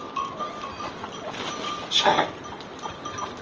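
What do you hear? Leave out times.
Pack mules in a pen.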